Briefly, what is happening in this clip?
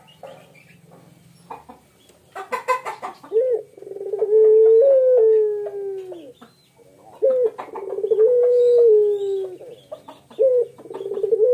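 Male ringneck dove (puter pelung) giving its bow-coo, the call of a courting or nesting male.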